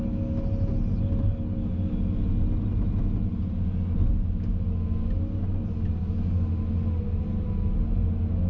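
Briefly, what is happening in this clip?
Diesel engine of an earthmoving machine running steadily under work, with a fainter whine above it that wavers in pitch.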